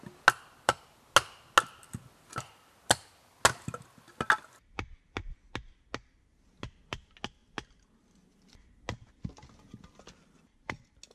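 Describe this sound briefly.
Hatchet splitting kindling wood on a chopping block.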